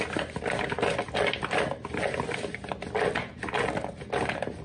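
Chunks of raw potato, carrot and onion tumbling and rattling in a plastic mixing bowl as it is shaken to coat them in oil, in a quick irregular series of two or three tosses a second.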